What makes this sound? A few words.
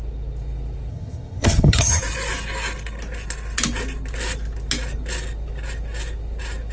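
air rifle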